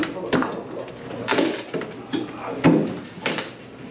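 Sheet-metal top-loading washer cabinet being tipped and moved by hand: a run of irregular knocks and bangs with scraping in between.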